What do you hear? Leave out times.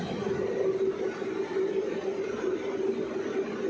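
Industrial rotary salt dryer running.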